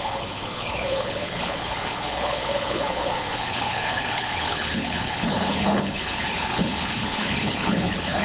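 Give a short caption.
Food-stall kitchen sounds: a steady rushing noise like running water, with a few sharp clinks of stainless-steel bowls.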